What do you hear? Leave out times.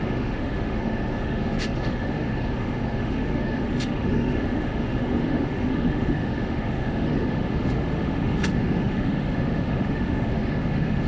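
Steady droning cabin noise of a car idling, with scattered soft clicks from licking and lip-smacking as soft-serve ice cream cones are eaten.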